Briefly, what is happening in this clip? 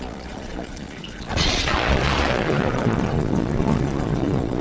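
Heavy rain pouring off roof tiles, with thunder.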